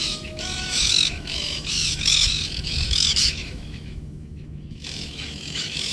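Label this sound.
bird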